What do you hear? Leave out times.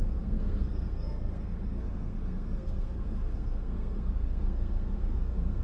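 Steady low rumble of a car heard from inside the cabin.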